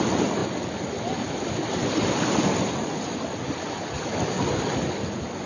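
Fast-flowing floodwater rushing past, a steady churning wash of water.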